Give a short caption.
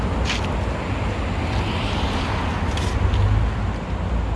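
Outdoor background noise: a steady low rumble under a faint even hiss.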